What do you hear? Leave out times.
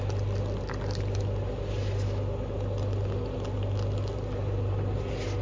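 Pastry piping bag crinkling and rustling in the hands as cream is squeezed out of it.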